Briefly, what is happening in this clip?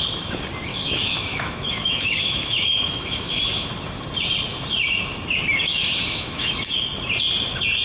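Several songbirds singing and chirping at once, a dense chorus of high calls, with an occasional faint click.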